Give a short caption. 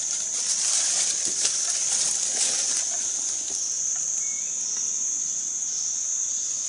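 Forest insects droning steadily at one high pitch, with scattered rustling and a few sharp snaps of leaves and twigs.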